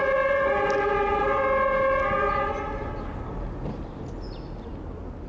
Berlin: Vermessungspunkt Maybachufer / Bürknerstraße - Klangvermessung Kreuzkölln ::: 03.02.2012 ::: 10:30